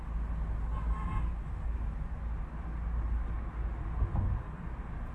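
Steady low rumble of city traffic and tyres on a wet road, with a short car horn toot about half a second in.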